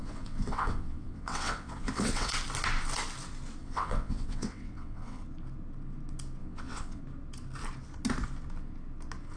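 Packaging of a trading-card box being torn open and crinkled by hand: irregular crackling and tearing of plastic wrap and cardboard, in bursts through the first half and again near the end.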